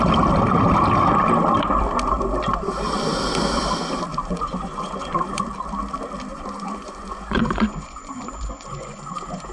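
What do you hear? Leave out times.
Scuba diver's breathing through a regulator, heard underwater.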